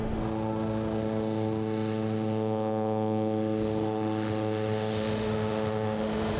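A steady mechanical hum held at one unchanging pitch, engine-like, over a low rumbling background noise.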